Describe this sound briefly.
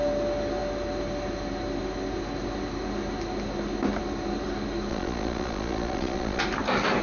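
Inside the driver's cab of a Sprinter electric train: a steady hum.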